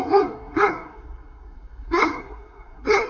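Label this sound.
dog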